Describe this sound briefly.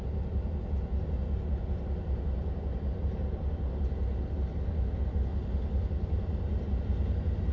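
A diesel locomotive's engine running steadily with a deep rumble while a passenger train rolls slowly in alongside.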